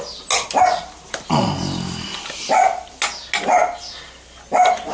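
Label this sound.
dog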